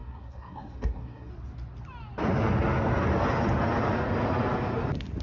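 Jet airliner's engines passing low overhead: a loud, dense rumble that starts abruptly about two seconds in and cuts off a little before the end. Before it there is a quiet outdoor background with a couple of sharp knocks.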